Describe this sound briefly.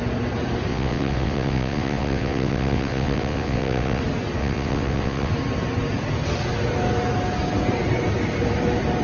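Steady low hum and hiss of machinery in a tire shop service bay.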